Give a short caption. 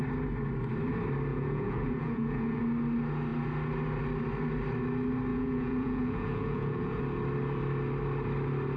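Super Stock off-road race truck's engine running under hard throttle, heard from inside the truck's cab, its pitch rising and falling as the driver accelerates and lifts.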